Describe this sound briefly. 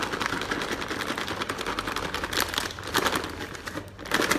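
Flaked almonds shaken from a plastic packet into a bowl of oats: a dense run of small clicks as the flakes land, mixed with the rustle of the packet.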